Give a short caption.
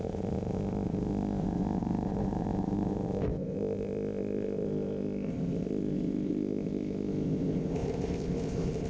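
Yamaha Aerox 155 scooter engine pulling away and accelerating, its pitch rising.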